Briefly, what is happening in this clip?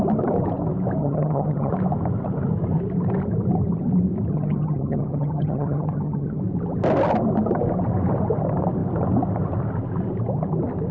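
Muffled underwater sound of turbulent water and bubbles, a steady low rumble.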